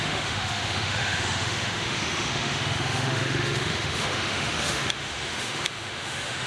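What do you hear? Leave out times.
Busy street traffic: a steady low rumble of passing motorbikes and cars that swells and fades, with faint voices in the background.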